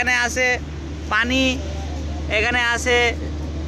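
A person speaking in short phrases over a steady low hum.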